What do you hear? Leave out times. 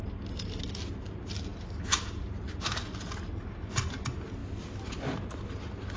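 Small plastic clicks and taps as a watchmaker's tool-tip holder and a clear plastic box of tips are handled and set into a hard plastic tool case.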